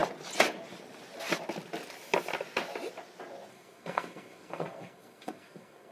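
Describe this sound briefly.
Scattered knocks, clicks and footsteps inside a train carriage, with no steady running noise beneath them.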